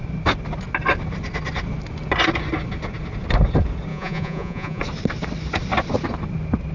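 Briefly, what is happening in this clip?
Scattered clinks and knocks of steel suspension parts being handled on a workbench: a steering knuckle with its brake caliper and rotor. A faint steady hum runs underneath.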